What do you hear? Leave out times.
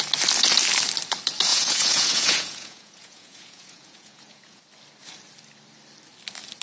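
Dry leaves and twigs crackling and rustling in two spells.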